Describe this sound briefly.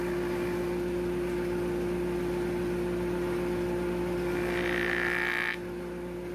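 Stationary jointer-planer running with a steady hum, its cutterhead shaving old weathered boards pushed across the table.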